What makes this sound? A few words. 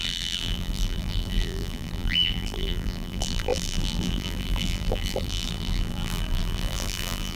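chicken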